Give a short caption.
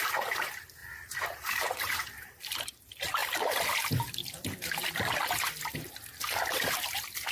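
Raw chicken pieces washed by hand in shallow stream water.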